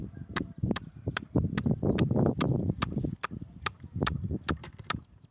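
Small hatchet striking a wooden stick again and again, a steady run of sharp wooden knocks about two or three a second that stops about four and a half seconds in, with a low rumble around the middle.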